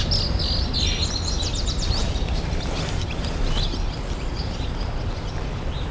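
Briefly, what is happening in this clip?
Songbirds singing and chirping.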